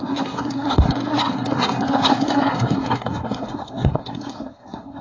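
A JD 1115 single-cylinder diesel engine being hand-cranked: it turns over fast with a steady mechanical hum for about three seconds, then runs down and stops without keeping running. Sharp clanks come about a second in and again about four seconds in.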